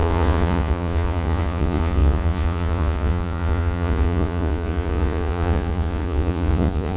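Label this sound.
car engine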